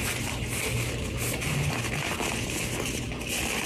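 Disposable exam gloves being pulled onto the hands, the thin glove material rustling and crinkling faintly, a little louder near the end.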